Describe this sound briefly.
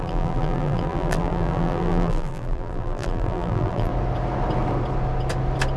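Suzuki Ciaz's engine pulling hard under acceleration, heard from inside the cabin over steady tyre and road noise.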